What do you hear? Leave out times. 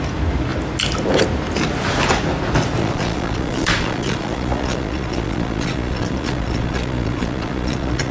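A person eating close to the microphone: chewing, with sharp clicks and taps scattered irregularly throughout from wooden chopsticks working in a plastic bowl.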